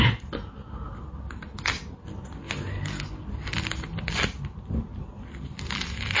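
Fruit being cut with a knife: soft crisp slicing and scattered small clicks, with two sharp knocks, one near the start and one near the end.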